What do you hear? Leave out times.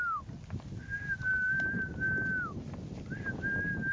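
A long whistled note held at one steady pitch, ending each time in a short downward slide.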